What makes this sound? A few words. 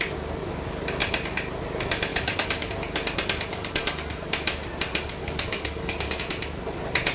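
needle tapping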